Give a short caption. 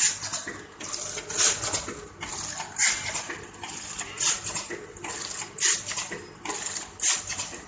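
Vertical form-fill-seal snack packaging machine running while it packs cheese balls.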